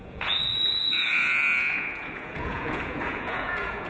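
A shrill, high-pitched cheer from the crowd, starting about half a second in and lasting about a second and a half, dropping in pitch partway through; it greets a made free throw.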